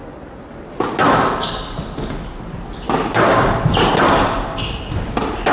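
Squash rally: the ball is struck by the rackets and smacks off the court walls, making sharp hits about a second apart starting half a second in, with short high squeaks of shoes on the court floor between them.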